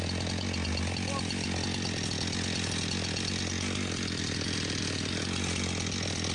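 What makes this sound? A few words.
chainsaw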